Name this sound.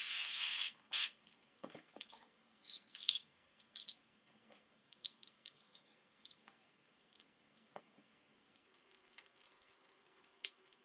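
electric screwdriver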